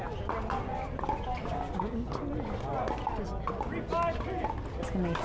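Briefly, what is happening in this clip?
Background voices talking, with sharp, irregularly spaced pops of hard pickleball paddles striking plastic pickleballs.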